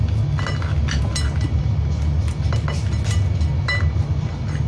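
Kitchen scissors snipping and clicking, with light clinks against a ceramic plate, as the string tie is cut off a crab. A scattering of sharp ticks, the loudest about four seconds in, over a low steady hum.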